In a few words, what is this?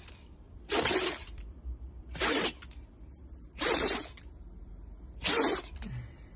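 dog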